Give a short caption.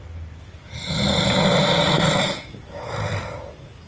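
A sleeping man snoring with his mouth open.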